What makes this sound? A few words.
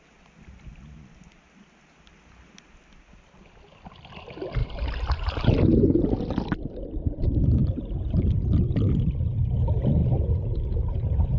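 underwater water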